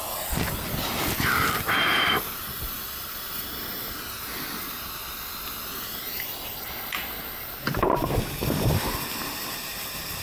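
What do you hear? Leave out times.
Hand-work noises from tools and wires being handled.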